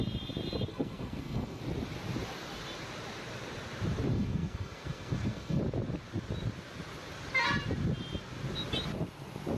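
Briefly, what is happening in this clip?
Swollen floodwater rushing over rocks, with gusty wind buffeting the microphone.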